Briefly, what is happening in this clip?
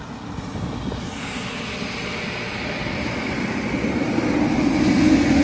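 Portable propane forced-air heater running.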